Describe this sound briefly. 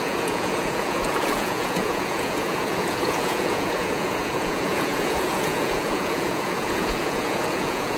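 Shallow, rocky mountain creek flowing: a steady rush of water.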